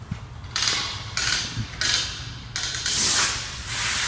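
Footsteps of someone walking on a concrete floor: about five short, gritty shoe scuffs roughly a second apart, over a faint steady low hum.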